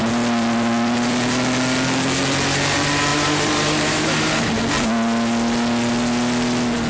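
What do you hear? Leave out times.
BMW E30 race car's inline-six engine heard from inside the car at a standing start.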